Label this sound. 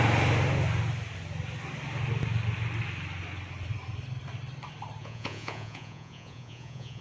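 vehicle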